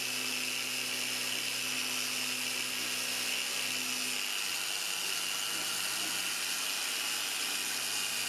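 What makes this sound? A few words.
polisher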